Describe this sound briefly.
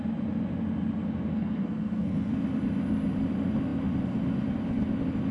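Cummins ISL9 diesel engine of a 2010 NABI 40-SFW transit bus running under way, heard from the back of the bus cabin as a loud steady low drone.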